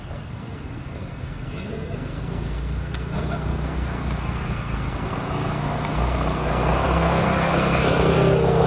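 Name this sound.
vehicle engine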